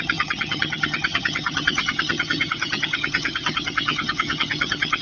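Millat diesel engine running steadily to drive a tube-well pump, with an even, fast beat of about ten pulses a second. Water gushes from the outlet pipe and splashes into a concrete channel.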